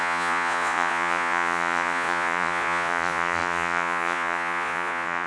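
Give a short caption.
Audience applauding.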